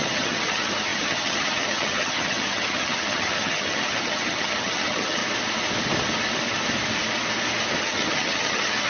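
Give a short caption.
Large band sawmill running steadily, a constant mechanical noise with a low hum.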